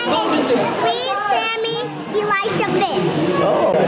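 Children's voices talking and calling out in high, excited tones, with a short pause about halfway through.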